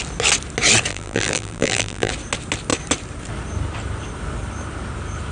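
A steel spoon scraping and tapping chopped capsicum off a plate onto a heap of chopped vegetables: a quick run of sharp scrapes and taps that stops about three seconds in.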